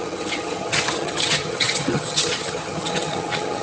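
Soft rustling and scratching as a kitten plays with a fuzzy cat-teaser toy on a cloth sheet, about half a dozen brief scuffs over a faint steady hum.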